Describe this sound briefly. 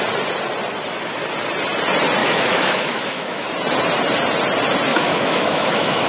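Fast-flowing river rushing over rocks.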